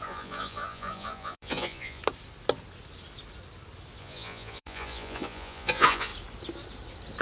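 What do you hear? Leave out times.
Metal spatula scraping and clanking against a steel wok as a stir-fry is tossed and scooped into a metal bowl.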